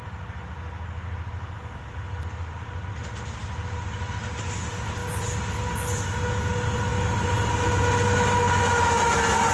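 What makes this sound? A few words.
freight train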